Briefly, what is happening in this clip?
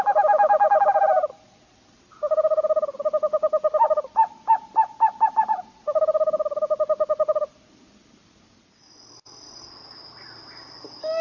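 Owl calling.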